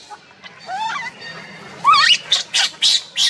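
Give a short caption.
Newborn macaque screaming.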